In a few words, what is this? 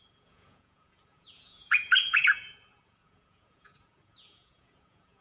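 bulbul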